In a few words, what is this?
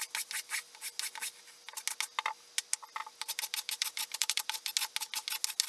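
hand plane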